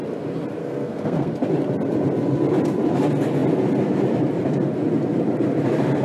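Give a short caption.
Tokyu 8500 series train running, its VVVF-inverter traction motors giving a whine of several steady tones that rise slowly in pitch as it gathers speed, with wheels clacking over rail joints.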